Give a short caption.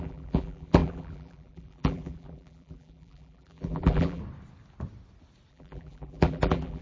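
Repeated thuds and slaps of aikido breakfalls.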